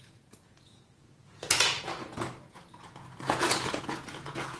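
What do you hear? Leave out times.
Small cardboard mystery boxes being opened and handled along with crinkly plastic candy wrappers and toy packets.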